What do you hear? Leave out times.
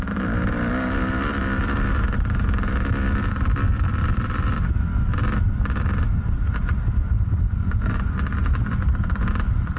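Kawasaki KDX220 two-stroke dirt bike engine running under way, its note rising and falling as the throttle is worked.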